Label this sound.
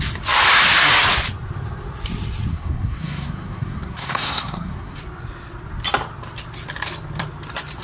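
hand tools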